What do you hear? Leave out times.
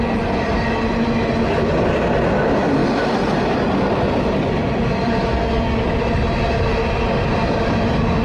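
Freight train of open-top gondola cars rolling through a curve: steel wheels rumbling and clacking on the rails.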